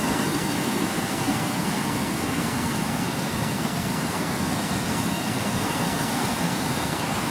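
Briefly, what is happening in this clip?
A steady, dark rumbling drone, with a few faint held tones above it.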